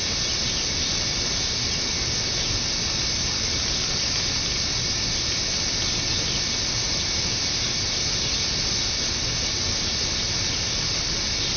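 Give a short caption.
Steady outdoor hiss.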